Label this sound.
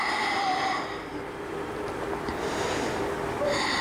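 breathing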